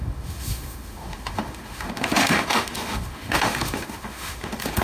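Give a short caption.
Hard plastic knocking and cracking as the cut-out original grille section of a Proton Iriz front bumper cover is worked loose and pulled free by hand.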